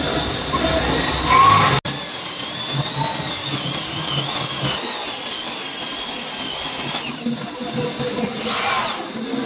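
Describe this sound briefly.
Electric power tool motor running with a high, wavering whine.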